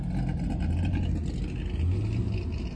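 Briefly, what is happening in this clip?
A car engine nearby running and being revved, its pitch rising and falling again and again over a steady low rumble.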